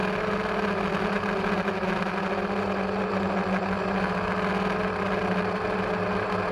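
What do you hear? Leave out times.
Multirotor drone's electric motors and propellers buzzing steadily in flight, heard close up through the GoPro carried on the drone.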